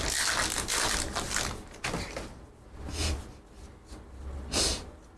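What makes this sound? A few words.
card pack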